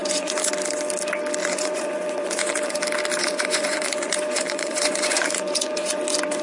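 Plastic photocard binder sleeves and cards being handled: faint crinkling and scattered light clicks over a steady hum.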